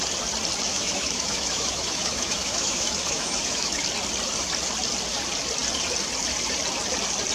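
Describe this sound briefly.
Shallow stream trickling steadily over rocks.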